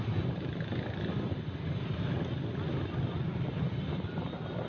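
Steady wind rumble on the microphone of a moving motorbike, over the running engines of a large pack of motor scooters riding together.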